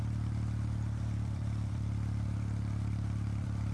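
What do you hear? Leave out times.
Kawasaki W800 Street's air-cooled parallel-twin engine running through its stock exhaust at a steady cruise.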